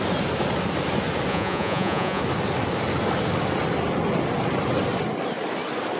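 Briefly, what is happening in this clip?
Steady rushing noise of churning water and wind as motor yachts cruise past, with no clear engine note.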